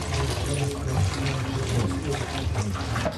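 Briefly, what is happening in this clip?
Low, indistinct voices over a steady rushing noise.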